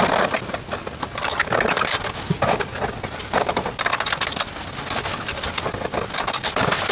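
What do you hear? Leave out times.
Metal frame tubes and a wire mesh basket of an inflatable pontoon boat clinking, knocking and rattling as the pieces are handled and fitted together.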